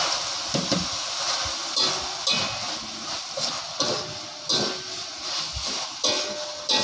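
Shredded cabbage sizzling in a hot metal wok while a slotted metal spatula stirs and tosses it. Sharp scrapes and clanks of the spatula against the pan come every second or so over the steady sizzle.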